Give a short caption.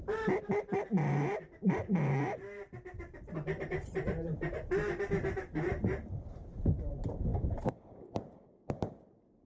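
Duck calls blown loudly in repeated runs of mallard-hen quacks.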